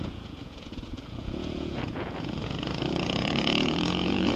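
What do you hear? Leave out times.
Dirt bike engine heard from the rider's helmet camera, revving up and dropping off again and again with throttle and gear changes as it is ridden around a motocross track, with a few sharp knocks along the way.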